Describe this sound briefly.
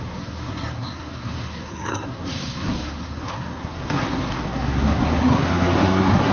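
Labrie Automizer automated side-loader garbage truck working curbside carts: its diesel engine revs up and down.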